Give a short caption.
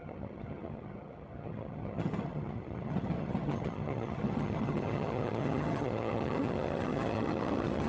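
JR 115-series electric train passing close by over a level crossing, its wheels clattering over the rail joints.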